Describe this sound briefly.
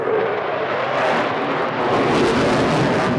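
Eurofighter Typhoon's twin jet engines, heard as a continuous jet roar from a fast jet flying a display.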